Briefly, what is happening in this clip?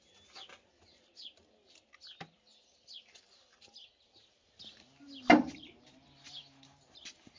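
Orange peel being grated on a metal box grater.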